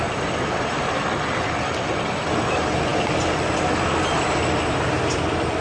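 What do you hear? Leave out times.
Battery-powered toy locomotive's small electric motor and plastic gears running steadily as it pulls its cars around a plastic track, a continuous whir with a fast rattle of wheels on the rails.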